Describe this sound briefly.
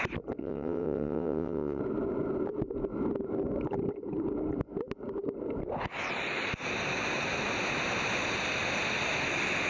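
Mountain waterfall pouring over rock into a pool: a loud, steady rush of falling water.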